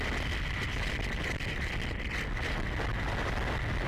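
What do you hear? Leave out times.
Wind buffeting the microphone of a camera riding on a BMW G 650 GS Sertão motorcycle under way, over the running of its single-cylinder engine.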